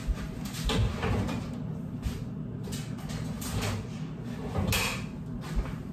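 Several separate knocks and clacks of household objects being handled and set down, the loudest about five seconds in, over a steady low hum.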